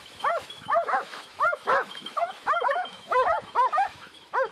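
A pack of hunting dogs barking hard at a wild boar: quick, overlapping yelping barks from several dogs, about three or four a second. This is the steady barking of hounds that have found and are baying the quarry.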